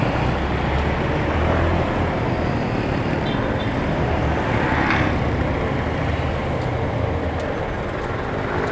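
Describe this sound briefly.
Motorcycle riding through busy city traffic: the bike's engine and the rush of road and wind noise, with surrounding cars, buses and trucks.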